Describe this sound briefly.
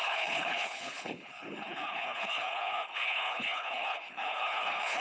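RC scale model Tatra 130 truck's motor and gearbox whining as the truck drives through loose sand, with irregular crackling underneath.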